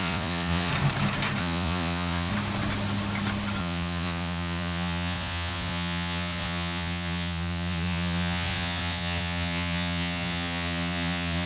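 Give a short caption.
Komatsu PC300 hydraulic excavator's diesel engine running under working load, its note stepping up and down several times as it digs and swings.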